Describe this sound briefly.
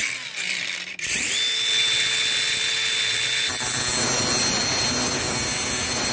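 DeWalt angle grinder spinning up with a steady high whine.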